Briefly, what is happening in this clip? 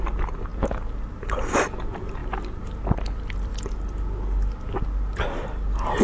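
Close-miked eating sounds: food being chewed and bitten.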